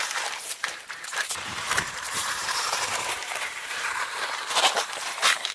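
Footsteps crunching and scuffing on gravelly rock, with a few sharper scrapes near the end.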